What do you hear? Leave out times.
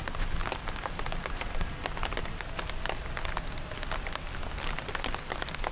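Rain falling, heard as many sharp, irregular drop ticks over a steady hiss.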